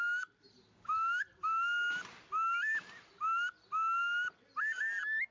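Whistled imitation of a curlew's call, used as a hunting lure: a string of about eight short clear whistles, each ending in a quick upward flick.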